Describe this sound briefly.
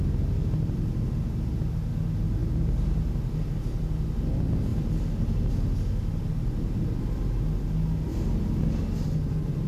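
A loud, steady deep rumble, with nearly all of it low in pitch and nothing sharp or high above it.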